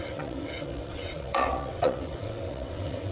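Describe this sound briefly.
Metal clicks and clinks as a variable-pitch motor sheave is turned by hand to set the V-belt's riding height in the groove: four sharp ringing clicks.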